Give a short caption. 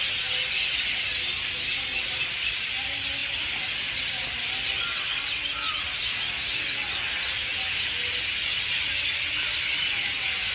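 A steady, high-pitched chorus of chirping wildlife among the trees, with short chirps scattered over it.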